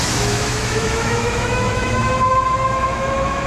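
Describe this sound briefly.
Toei Mita Line electric train pulling out of the underground platform. The whine of its traction motors climbs in pitch in several stepped glides as it accelerates away, over a steady low rumble.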